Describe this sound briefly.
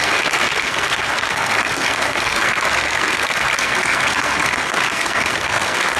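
Large stadium crowd applauding: dense, steady clapping from thousands of hands, with some scattered voices mixed in.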